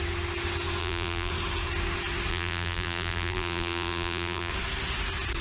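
Cordless drill running at steady full speed, with a constant high whine, its bit pressed into the bearing cap of a BMW E46 drive-shaft U-joint without cutting in. The cap is too hard for the bit. The drill cuts off abruptly right at the end.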